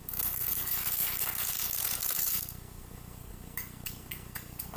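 A long chain of about 45 plastic LEGO minifigures toppling one after another like dominoes on a wooden tabletop. It makes a rapid clatter of small plastic pieces that lasts about two and a half seconds, then hands clap a few times near the end.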